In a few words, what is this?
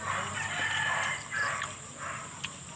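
rooster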